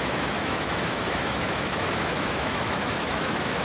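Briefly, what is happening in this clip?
Waterfall cascading over rocks, a steady rushing of water.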